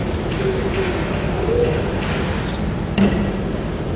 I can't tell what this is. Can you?
Soundscapes > Urban
250629 07h58 Albi Church of St. Salvy - Bells - MKE600
Subject : Recording the Church of St. Salvy with a shotgun mic aiming for the bells. Date YMD : 2025 June 29 Morning 07h58 Location : Church of St. Salvy Albi 81000 Tarn Occitanie France. Sennheiser MKE600 with stock windcover P48, no filter. Weather : Sunny no wind/cloud. Processing : Trimmed in Audacity. Notes : There’s “Pause Guitare” being installed. So you may hear construction work in the background.